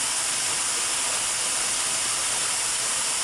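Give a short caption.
Steady high hiss of steam in a furniture steam-bending shop, with a few faint knocks as the metal bending strap and clamps are worked around the bending form.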